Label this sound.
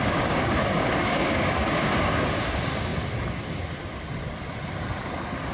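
waves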